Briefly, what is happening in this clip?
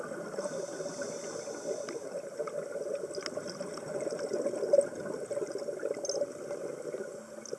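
Scuba diver breathing through a regulator underwater: steady bubbling.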